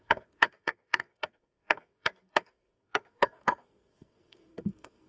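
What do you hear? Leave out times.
The back of a rusty hatchet head knocking on the metal of a V4 Johnson outboard's powerhead.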